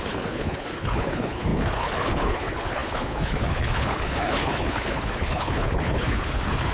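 Creek water rushing and splashing around a whitewater kayak, with paddle strokes splashing and wind rumbling on the camera's microphone.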